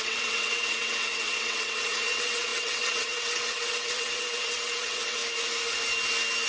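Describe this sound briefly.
Countertop electric blender running at one steady speed, pureeing boiled broccoli in a little of its cooking water. The motor gives a steady hum and high whine over the churning liquid.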